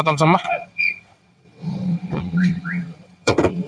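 Men's voices talking in the background, with one sharp knock about three and a half seconds in.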